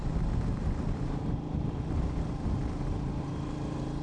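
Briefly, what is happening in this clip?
Motorcycle engine running at road speed under a heavy rush of wind on the microphone.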